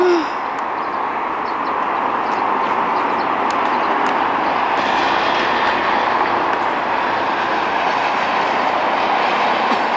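Steady roar of distant road traffic, with one short chirp near the start.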